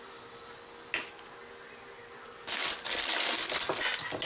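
A single light tap about a second in, then nearly two seconds of dense rustling and small clattering ending in a sharp knock, as fresh chilies are tipped from a small ceramic cup into a granite mortar and the cup is set back down on the wooden counter.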